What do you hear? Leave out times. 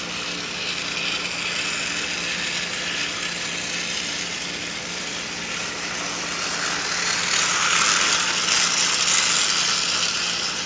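Battery-powered Thomas & Friends toy engines Rosie and Nia running around plastic track, their small motors and gears making a steady whir.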